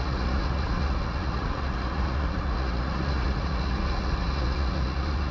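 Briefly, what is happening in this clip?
Touring motorcycle riding at a steady road speed: a constant rush of wind on the microphone with the engine running underneath.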